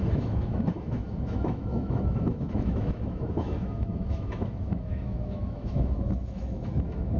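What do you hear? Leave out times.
Interior running noise of a Nottingham Express Transit tram: a steady low rumble with wheel-on-rail clicks and clatter, under a faint motor whine that slowly falls in pitch.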